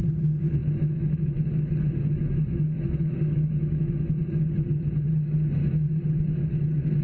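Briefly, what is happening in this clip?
Steady drone and road rumble of a moving road vehicle, picked up by a camera mounted on it, holding one low pitch without change.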